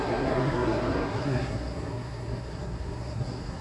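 A motor vehicle's engine hums steadily, then fades out with a falling pitch about one and a half seconds in, over a low rumble. A pulsing insect buzz runs high in the background.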